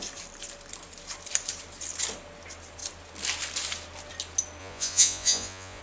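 Light metal clicks and scrapes from the solenoid coil on a Meyer E47 snowplow pump valve being fitted and handled. Near the end comes about a second of a loud, shrill sound with several high tones, which stops suddenly.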